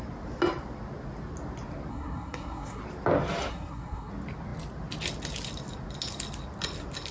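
Chopsticks and ceramic tableware clinking twice, about a second and about three and a half seconds in, the second ringing briefly, while noodles and fish cake are served from a pot into a small bowl. Faint light clicks of chopsticks follow.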